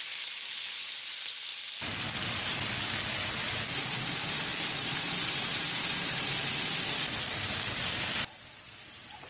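Chicken pieces frying in olive oil in a skillet: a steady sizzle that grows fuller about one and a half seconds in, then drops away to near silence near the end.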